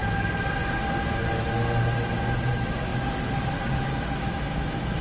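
NJ Transit ALP-46 electric locomotive's VVVF traction inverters whining as the train departs, with two steady high tones over the low rumble of the multilevel coaches rolling past. The sound eases off slightly as the locomotive moves away.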